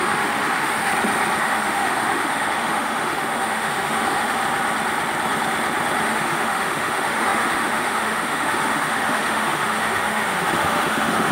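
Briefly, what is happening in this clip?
Engine-driven rice huller of a truck-mounted mobile rice mill running steadily, milling paddy into rice on its first pass.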